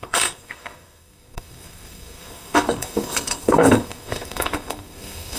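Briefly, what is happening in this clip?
Metal clinks, taps and knocks of screws, hex wrenches and black aluminium extrusion rails being handled as a frame is fitted together and bolted up, over a faint steady hum.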